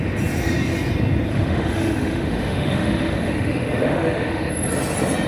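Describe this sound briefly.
Loaded double-stack container well cars of a freight train rolling past in a steady rumble of wheels on rail, with high-pitched wheel squeal that comes and goes.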